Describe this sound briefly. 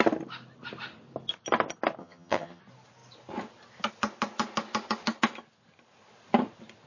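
Metal hand tools and parts handled during motorcycle restoration work: irregular clinks, taps and knocks.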